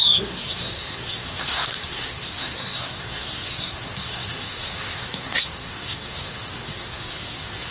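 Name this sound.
goldfinch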